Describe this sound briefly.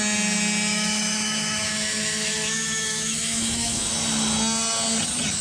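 DeWalt angle grinder running with a cut-off wheel against a van's plastic interior trim panel: a loud, steady motor whine.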